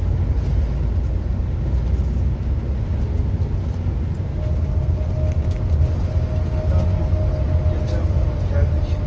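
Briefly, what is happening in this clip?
Cabin noise inside a Neoplan Tourliner coach on the move, heard from the front seat.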